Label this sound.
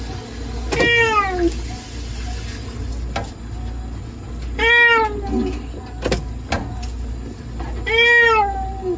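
cat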